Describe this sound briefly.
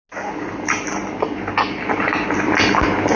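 Kitten purring steadily, with faint clicks and taps scattered over it.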